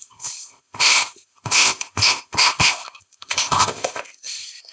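Paper pieces being handled, slid and pressed flat on a cutting mat while an adhesive tape runner is rolled across them: a run of about eight short strokes.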